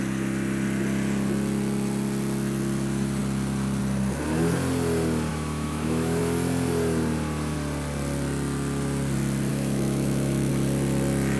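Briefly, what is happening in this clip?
A 1987 Honda 8 hp four-stroke outboard motor running steadily out of the water.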